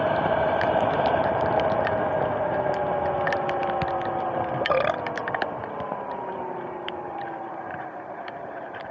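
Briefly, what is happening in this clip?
Electric dirt bike's motor and drivetrain whine, rising and falling in pitch with speed, over tyre hiss on a wet road, with scattered small ticks.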